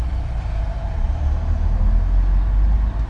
all the mornings of the ... - aug 23 2013 friday 08:22